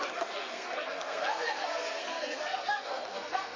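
Several men shouting and talking over one another, a loud excited babble of voices.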